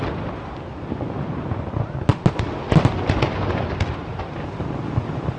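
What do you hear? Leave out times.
Aerial firework shells of a professional display bursting in quick succession, with many sharp bangs.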